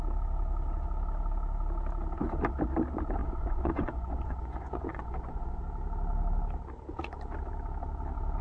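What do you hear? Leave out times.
A boat's motor running, picked up underwater by the camera.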